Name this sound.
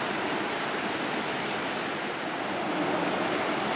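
waves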